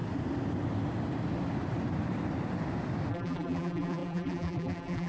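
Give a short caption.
Heavy water flow rushing through and over the weir of a canal diversion dam: a steady, unbroken rushing noise.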